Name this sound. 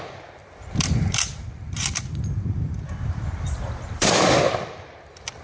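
rifle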